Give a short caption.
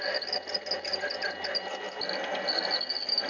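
Mini lathe running with its cutting tool plunging a groove into a metal blank turned between centres.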